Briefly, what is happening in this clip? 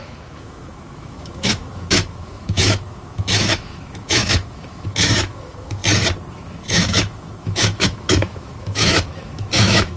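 A kitchen knife blade scraping the skin off a raw carrot against a plastic cutting board.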